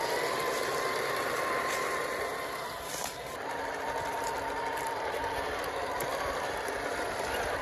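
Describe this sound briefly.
Heng Long 1:16 RC Challenger 2 tank driving: a steady mechanical run of its gear motors and plastic tracks, mixed with the simulated diesel engine sound of its built-in sound unit.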